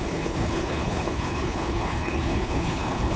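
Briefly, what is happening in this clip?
Steady jet aircraft engine noise on an airport apron: a deep rumble with a faint high whine held throughout, slowly growing a little louder.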